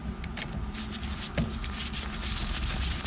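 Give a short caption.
Hands working in an open steering column: faint scratching, rustling and small clicks of wires and plastic switch parts being pulled and seated.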